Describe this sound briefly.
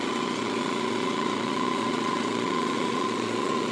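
Kubota TF 65 walking tractor's single-cylinder diesel engine running steadily at an even speed, with no revving.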